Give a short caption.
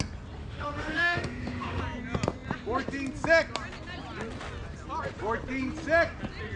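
Players' voices shouting and calling out across an outdoor softball field, over a steady low outdoor rumble, with a few sharp knocks in between.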